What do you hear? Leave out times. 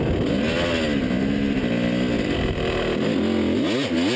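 2005 Yamaha YZ250's single-cylinder two-stroke engine under way off-road, its pitch climbing and falling over and over as the throttle is worked through the gears.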